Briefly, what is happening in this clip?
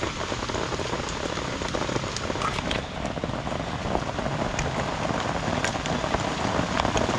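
Steady rain falling on a tent, heard from inside as an even hiss. A few small clicks sound over it.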